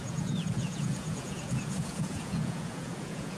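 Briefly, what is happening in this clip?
Outdoor ambience.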